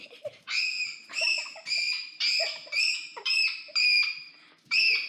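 A child screaming at her mom in a rapid run of short, very high-pitched shrieks, about two a second, loud and piercing.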